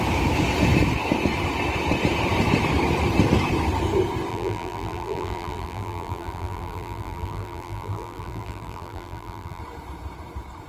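Empty rake of LHB passenger coaches rolling past on the rails, a steady rumble of wheels and running gear. It fades away smoothly from about three and a half seconds in as the train recedes down the line.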